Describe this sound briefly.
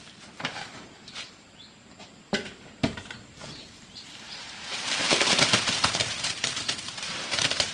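Hand tools scraping through sand and cement: a long stretch of continuous scraping.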